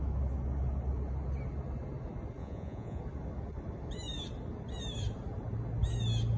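A bird calling three times, short calls about a second apart in the second half, over a steady low rumble.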